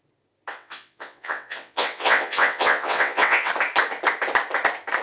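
A small group applauding: a few single claps about half a second in, then steady, dense clapping from about one and a half seconds in.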